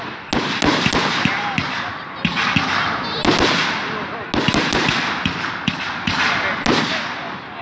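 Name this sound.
fireworks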